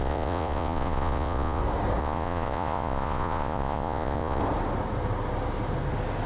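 Steady rumble of vehicle and road traffic noise.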